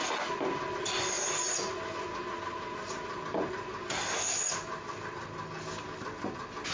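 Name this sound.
bandsaw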